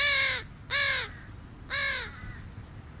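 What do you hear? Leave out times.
Crow cawing: two runs of short, harsh caws, each caw dropping in pitch.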